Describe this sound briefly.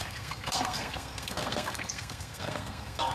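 Raw pork stomach being kneaded and squeezed by hand with salt in a stainless steel bowl: irregular wet squelches and squishes of slippery meat.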